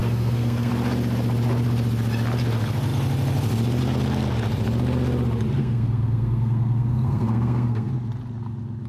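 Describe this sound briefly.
Nissan Patrol 4WD engine working at low revs as the vehicle climbs a rocky track, the revs rising and falling, with knocks of the tyres on rock. It grows louder as the vehicle comes close.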